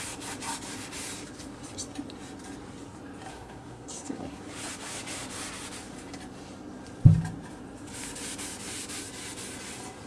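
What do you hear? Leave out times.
Cloth wiping oil into a hard maple cutting board in repeated rubbing strokes. Three dull knocks of the heavy board against the counter stand out.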